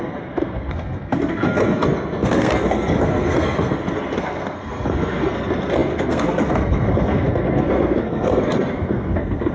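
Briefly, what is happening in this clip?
Fireworks going off without pause: a dense barrage of bangs and crackles.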